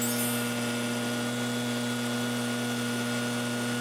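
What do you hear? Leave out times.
Backpack two-stroke engine blower, a Zenoah EBZ8550, held at full throttle: a steady engine tone over the rush of air.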